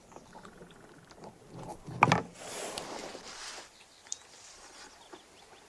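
A wooden ladle knocks once against wood about two seconds in. It is followed by a herb-flecked yogurt drink splashing from the ladle into a wooden cup for about a second and a half.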